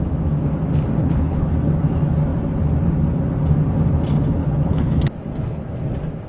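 Steady low road and engine rumble inside a moving car's cabin. About five seconds in there is a short click, and the rumble drops to a quieter hum.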